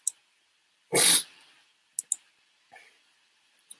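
Sharp computer keyboard keystrokes in quick pairs while text is typed, with a few fainter clicks. A louder, short noisy burst comes about a second in.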